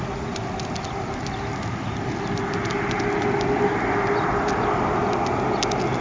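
Twin-engine jet airliner at takeoff thrust, accelerating down the runway away from the listener. A steady jet rumble with a droning tone grows a little louder about halfway through.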